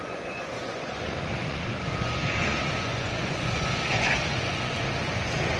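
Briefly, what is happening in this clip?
A construction vehicle's reversing alarm beeping in a steady repeating pattern over a low rumble of heavy machinery.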